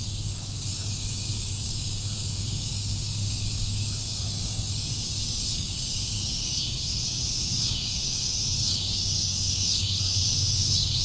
I stood outside with my tascam recorder late one night to get some of the ambience sounds. This is during the summer, so plenty of insects.